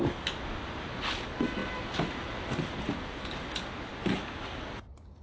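Wooden folding chairs being folded and handled: a series of sharp wooden clacks and knocks over a loud, steady rushing noise, which drops away suddenly about five seconds in.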